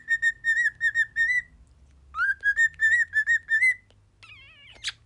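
Cockatiel whistling twice. Each phrase is a rising note that runs into a quick string of short warbled notes at one pitch and lasts about two seconds. Near the end comes a brief wavering squeak and a single smacking kiss sound, a kissing noise the cockatiel mimics.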